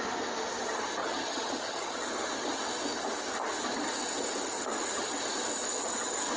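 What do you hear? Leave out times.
Passenger train hauled by an FS E.402B electric locomotive passing through a station.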